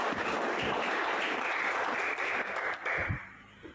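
A crowd applauding: dense, many-handed clapping that dies away about three seconds in, with one louder thump as it ends.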